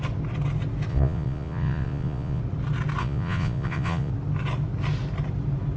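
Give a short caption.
Metal spoon scraping the inside of a halved acorn squash in a series of short strokes, over a steady low hum.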